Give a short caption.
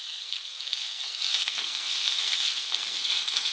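Chicken gizzards and liver frying in hot oil with ginger in a nonstick pan, sizzling hard as they are stirred.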